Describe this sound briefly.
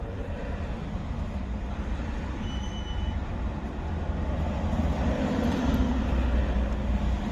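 Street traffic.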